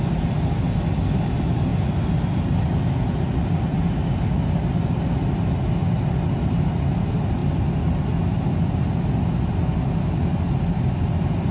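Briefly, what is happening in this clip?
Steady cabin noise of a McDonnell Douglas MD-83 descending on approach: a constant low rumble of airflow and its tail-mounted Pratt & Whitney JT8D engines, with a faint high whine above it.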